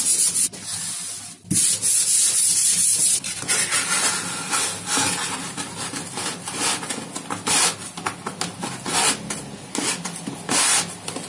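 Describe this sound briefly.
Scratchy rubbing and handling noise of a paper template and foam sheets on a work surface.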